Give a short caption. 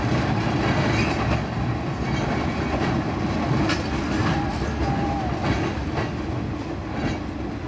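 Passenger coaches rolling over a timber trestle railway viaduct, a continuous rumble with clickety-clack of wheels over rail joints.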